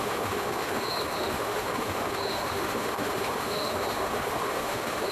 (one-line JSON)
{"title": "桃米巷桃米里, Puli Township - insects and Flow sound", "date": "2016-07-14 01:58:00", "description": "Aqueduct, Sound of insects, Flow sound\nZoom H2n Saprial audio", "latitude": "23.94", "longitude": "120.93", "altitude": "475", "timezone": "Asia/Taipei"}